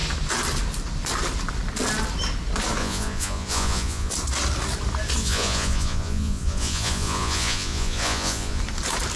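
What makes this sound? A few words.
footsteps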